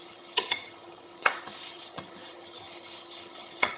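Hands and a wooden rolling pin working a stuffed paratha dough on a floured counter: quiet rubbing with about six light knocks and clicks spread over four seconds.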